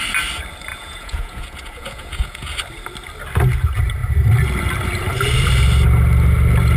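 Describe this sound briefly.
Underwater recording: irregular knocks and rushing swells.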